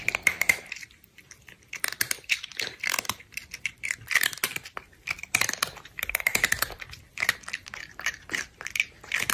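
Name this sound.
chewing, snoring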